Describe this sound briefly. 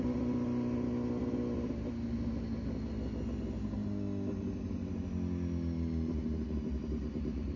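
BMW HP4's inline-four engine with a full exhaust, running steadily with the revs easing up and down.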